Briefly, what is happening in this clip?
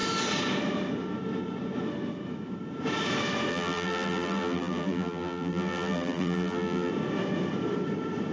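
Airbus A380's jet engines running at taxi power: a steady whine of several tones over a broad rush.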